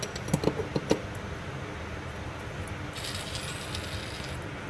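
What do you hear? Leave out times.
Small metal parts of a wireline conveyance wheel, its hub halves and crossover, clinking against each other as they are handled and fitted together.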